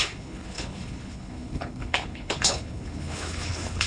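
A few short, sharp clicks and knocks of handling at a repair bench, about five in four seconds, over a steady low hum.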